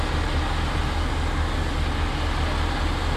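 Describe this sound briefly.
Heavy rotator tow truck's diesel engine running steadily at a constant speed, a continuous low drone, as it powers the boom hydraulics for a lift.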